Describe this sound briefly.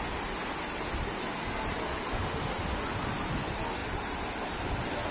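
Steady rushing of fast floodwater pouring down a street.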